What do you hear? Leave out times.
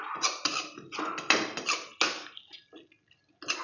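Metal spoon stirring thick gravy in a metal pan, clinking and scraping against the pan in quick runs.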